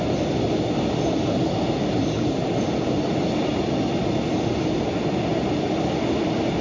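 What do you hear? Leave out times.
Caledonian Sleeper Mark 5 sleeper coaches running through a station: a steady rumble of the passing train.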